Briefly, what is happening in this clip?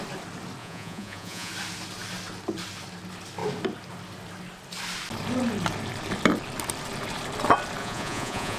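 Squid frying in a wok of spice paste, sizzling steadily while a wooden spatula stirs it, with scattered knocks and scrapes of the spatula against the pan.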